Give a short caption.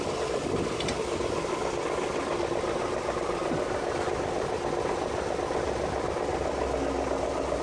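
Stainless-steel vibratory screener running while sifting breadcrumbs.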